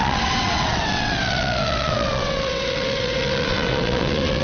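FPV quadcopter's brushless motors and propellers whining, the pitch sliding slowly down over about four seconds and climbing again near the end as the throttle changes, over a low rush of wind and prop wash.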